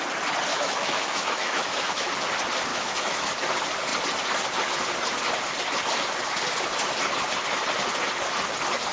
Sound effects > Natural elements and explosions
#0:13 Raining outside.
Field, Free, Movie, Recording, Film, Public